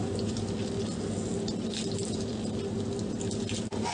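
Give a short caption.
A kitchen knife cutting tomatoes on a plastic cutting board: a few short scraping cuts, spaced unevenly, over a steady low hum.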